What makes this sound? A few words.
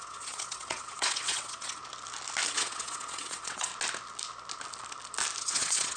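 shrink wrap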